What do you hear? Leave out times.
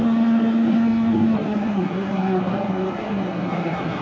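Small camera drone hovering, a steady motor-and-propeller hum.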